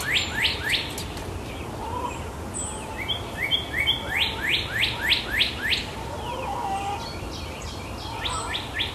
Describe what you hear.
Morning Spring Ambience - Early April
A recording of my backyard early April morning. Various birds, light traffic (far away), light breeze, and some occasional chickens. Can faintly hear me walking and doing some light chores around the yard (my apologies for that).
Spring, Rustic, traffic, Chickens, New, light, Ambience, backyard, Morning, Suburban, Birds, Atmosphere, April, Jersey, Early, neighborhood, Robins